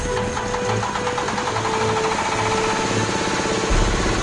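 Dong Feng stationary diesel engine running with an even, rapid beat just after being started on its electric starter, with a brief louder surge about four seconds in.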